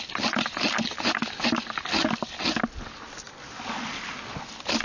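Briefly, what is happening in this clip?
Plastic cranberry scoop raking through bog moss and cranberry vines in quick rustling, scraping strokes, with berries pattering into a plastic bucket.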